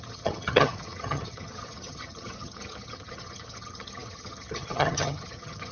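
Tomato and egg soup being stirred in a frying pan: a few short clinks and scrapes of the utensil against the pan, about half a second in, around four and a half seconds in and near the end, over a soft sloshing of liquid.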